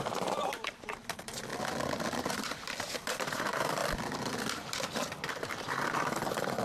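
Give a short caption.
Skateboard on a concrete curb: the trucks grind and scrape along the curb edge and the wheels roll over rough pavement, with many sharp clacks and ticks.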